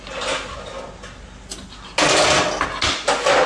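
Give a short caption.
Kitchen knife cutting raw chicken wings on a plastic cutting board.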